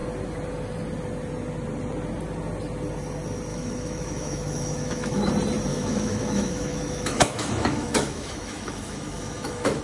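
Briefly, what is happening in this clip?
Hydraulic wire bending machine running with a steady hum from its power pack.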